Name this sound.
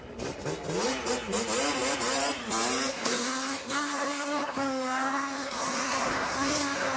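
quad bike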